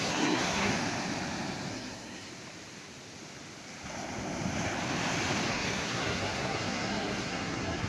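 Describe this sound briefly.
Ocean surf breaking on a sandy beach, waves washing in and drawing back.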